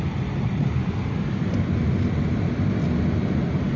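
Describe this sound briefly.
Steady road and engine noise from inside a moving car's cabin, low and even.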